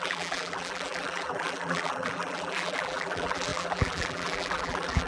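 A crowd applauding: a dense, steady wash of many hands clapping that dies away near the end.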